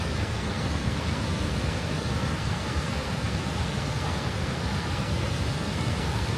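Steady rushing of the American Falls at Niagara: the even noise of a large mass of falling water, heavy in the low end.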